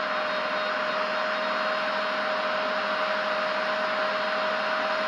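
Steady whirring hiss with a constant mid-pitched hum tone from a small cooling fan running without change.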